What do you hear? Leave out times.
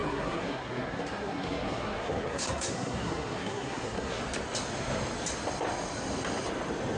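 Steady workshop background noise with several sharp metallic clicks and clinks scattered through it, from hand tools and fittings being worked on a helicopter's main rotor hub.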